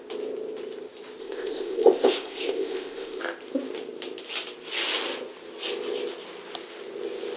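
Calico cat purring while playing, with two sharp knocks about two seconds in and a brief rustle about five seconds in.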